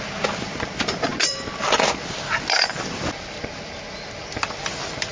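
Stainless steel cookware clinking: the pot's metal lid taken off and set down, with two sharp ringing clanks about a second and a quarter apart, near 1.5 and 2.5 seconds in, and a few lighter clicks around them.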